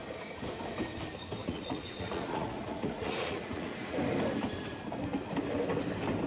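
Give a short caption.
Enoden (Enoshima Electric Railway) 1000-series electric train passing close by. Its wheels clatter over the rail joints, with a high metallic squeal from the wheels.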